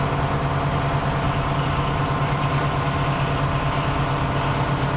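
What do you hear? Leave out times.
Steady low hum of a stationary electric commuter train's onboard equipment, heard from inside the cab, with faint steady tones above the hum and no change in level.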